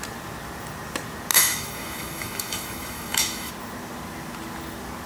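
Sharp clicks from handling a Fujifilm X-T4 mirrorless camera body as its battery is slotted in and the battery door snapped shut; about four separate clicks a second or two apart, the loudest about one and a half seconds in.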